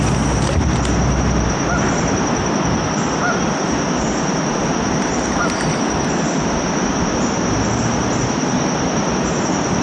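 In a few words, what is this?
insect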